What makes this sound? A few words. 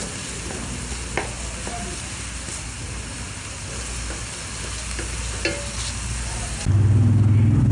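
frying food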